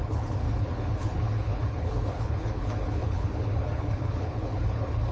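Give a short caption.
A steady low rumble of background noise, with a few faint light clicks of food being handled.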